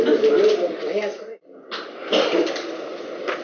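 Indistinct talk from people in the room, quieter than the main speakers, broken by a sudden gap in the sound about one and a half seconds in.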